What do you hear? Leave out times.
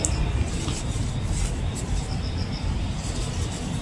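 Soft rubbing and rustling of a tangled cotton rope toy as a hand works the strands and a Shih Tzu puppy mouths and tugs at them, with faint scratchy ticks.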